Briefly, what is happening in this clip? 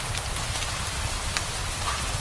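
Wood fire crackling in a fireplace: a steady hiss dotted with many small, irregular pops and snaps.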